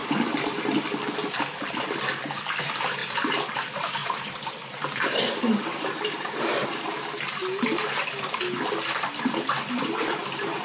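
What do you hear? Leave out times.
Kitchen tap running steadily into a metal saucepan in the sink, with scattered knocks and clinks of dishes.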